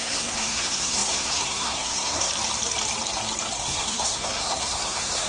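Kitchen tap running a steady stream of water into a stainless steel saucepan in the sink, filling the pot.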